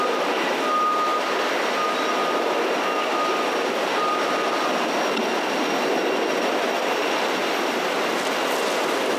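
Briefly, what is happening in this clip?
Cars of a Union Pacific grain train rolling past in a steady rushing noise mixed with wind.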